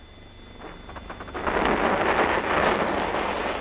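Dense battle noise on an old film soundtrack: a crackling, rumbling burst of firing that swells about one and a half seconds in and lasts about two seconds, over a faint low hum.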